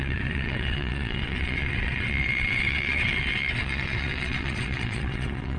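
A 3D-printed Tarmo4 RC car's brushless motor and gear drivetrain whining as it drives, swelling to its loudest between about one and a half and three and a half seconds in and then fading. Steady wind rumble on the microphone runs underneath.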